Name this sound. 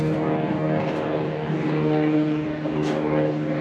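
engine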